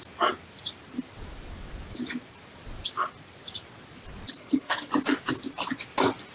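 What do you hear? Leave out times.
Computer keyboard typing.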